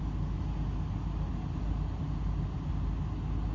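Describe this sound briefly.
Heavy machinery engine running steadily at idle, an even low drone that does not change.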